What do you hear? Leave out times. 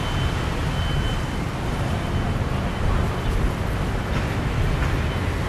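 Steady city road traffic: cars and buses going by on a multi-lane road, a continuous low rumble. Through it runs a faint high beep, repeated evenly for most of the time.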